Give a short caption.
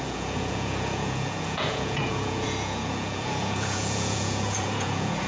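Factory machinery humming steadily.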